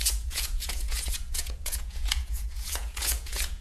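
A deck of large tarot cards being shuffled by hand, cards slid from one hand to the other in a quick run of soft slaps and flicks, several a second.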